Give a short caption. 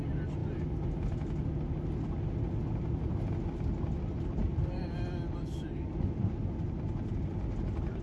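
Cab noise of a semi-truck driving at highway speed: a steady diesel engine drone with road and wind noise.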